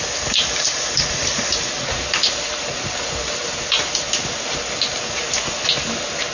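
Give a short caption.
Irregular sharp pops and crackles of bhajia fritters frying in hot oil over a wood fire.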